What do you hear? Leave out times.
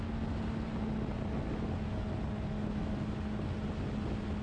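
Motorcycle engine running at road speed over a steady rush of wind and road noise.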